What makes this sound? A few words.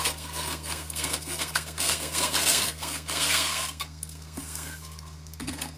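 cardboard box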